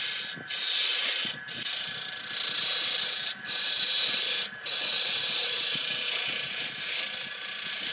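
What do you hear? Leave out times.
A lathe gouge cutting into spinning areca wood: a scraping, shaving cut with the tool biting in quick repeated strokes.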